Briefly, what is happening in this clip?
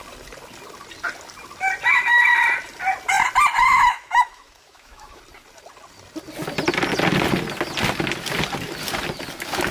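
Farmyard chickens: roosters crowing several times, with hens clucking in between.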